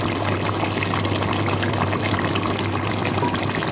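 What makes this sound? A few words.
simmering curry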